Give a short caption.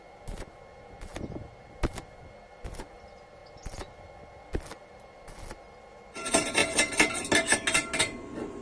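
Stick welding on thin square steel tubing.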